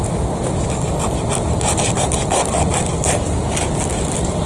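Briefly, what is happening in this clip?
A knife sawing through the crust of a freshly baked bread roll: faint, irregular scratchy rasps of the blade against the crust.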